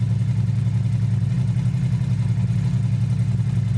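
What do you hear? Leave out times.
Ducati Multistrada V4 Pikes Peak's 1158 cc V4 engine idling steadily, run after an oil change to circulate the fresh oil before the level is rechecked.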